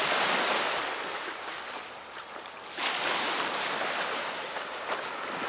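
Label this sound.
ocean waves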